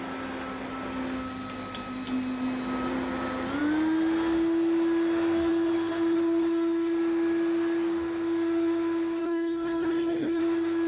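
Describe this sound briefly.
Hoover Turbopower 2 Autosense upright vacuum cleaner running as it is pushed over carpet, its motor giving a steady whine.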